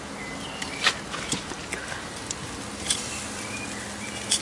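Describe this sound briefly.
Metal barbecue tongs clicking against the wire grate of a charcoal grill as pieces of meat are picked up and turned, a handful of sharp clicks spread through, over a steady faint hiss.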